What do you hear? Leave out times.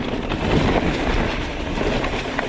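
Electric mountain bike riding fast down dry singletrack: knobby tyres crunching over fallen leaves and dirt, the bike rattling over bumps, and wind rushing over the camera microphone.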